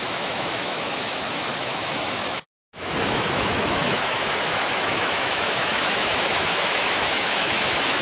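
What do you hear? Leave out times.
Steady, even rush of a waterfall about 25 metres high pouring into its pool.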